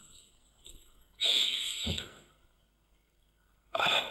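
A person sniffing or breathing in sharply through the nose close to a microphone, twice, with near silence between.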